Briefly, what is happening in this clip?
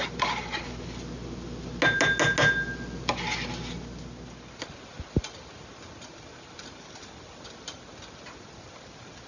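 Cauliflower pancakes sizzling in oil in a cast iron skillet, with occasional scrapes and clicks from a metal spatula.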